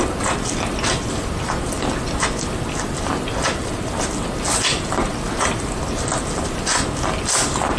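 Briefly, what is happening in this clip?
Eating corn on the cob: kernels bitten off the cob and chewed, a run of irregular crisp clicks and crunches.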